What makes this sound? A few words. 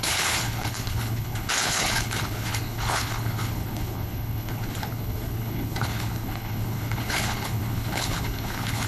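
paper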